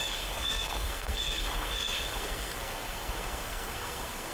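A songbird singing faintly: about four short chirping phrases, roughly two-thirds of a second apart, over the first two seconds.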